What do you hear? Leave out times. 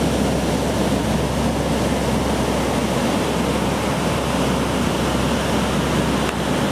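Heavy breaking surf: a steady, loud wash of waves crashing and whitewater rushing.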